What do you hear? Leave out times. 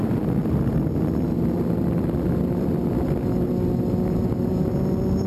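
TRIQ 450 quadcopter's brushless motors and propellers buzzing in flight, heard from the onboard camera.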